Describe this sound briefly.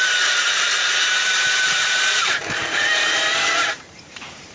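Cordless drill driving a self-tapping screw through a plastic horseshoe into a horse's hoof. There are two short bursts.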